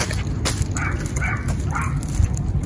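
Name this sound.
dog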